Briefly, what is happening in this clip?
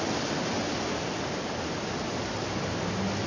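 Bow River in flood, a steady rushing of fast, high water, with a low hum coming and going a few times underneath.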